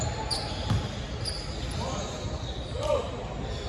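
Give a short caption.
Basketball bounced on a hardwood gym floor.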